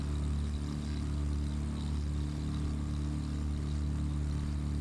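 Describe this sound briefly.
A small boat's motor running steadily under way, a constant low drone of several steady tones with an even hiss above it.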